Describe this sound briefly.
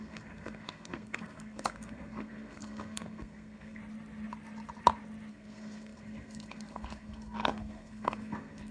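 Close-miked crunching of chalk with clay paste, bitten and chewed in irregular sharp crunches.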